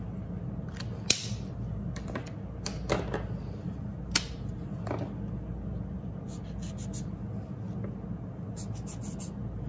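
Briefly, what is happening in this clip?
Dual-tip marker caps clicking on and off in a few sharp snaps, between soft scratching of marker tips on paper and light paper handling, over a low steady hum.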